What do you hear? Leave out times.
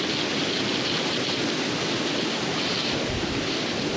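Steady lakeside outdoor ambience: an even, soft hiss of air and water with no distinct events.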